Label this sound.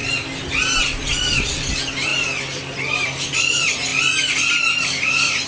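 parrot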